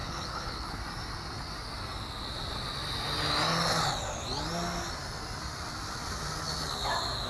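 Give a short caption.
JJRC H12C toy quadcopter's motors and propellers whining in flight.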